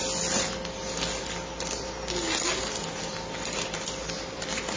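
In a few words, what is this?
fabric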